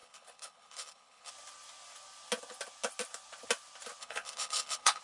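Kitchen knife clicking and knocking against its work surface while catfish skin is worked off: about ten sharp knocks over two and a half seconds, the loudest near the end, over a faint steady hiss.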